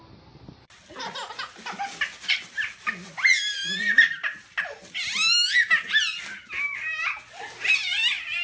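A dog whining in high, wavering calls that slide up and down, starting about half a second in.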